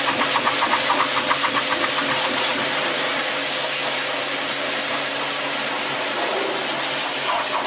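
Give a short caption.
Pressure washer running and spraying water over a car, with a steady motor hum under the water.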